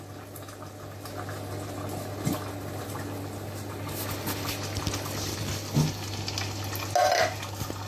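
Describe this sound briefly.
Tinned plum tomatoes being tipped from a can into a saucepan and worked with a wooden spatula.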